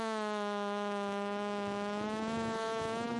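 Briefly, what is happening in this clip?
DJI F330 quadcopter's brushless motors and propellers whining, with a steady hiss of air behind them; the pitch rises and falls with the throttle.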